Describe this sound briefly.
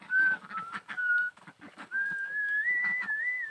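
A person whistling a tune: one clear note stepping up and down in pitch, in short phrases with brief breaks.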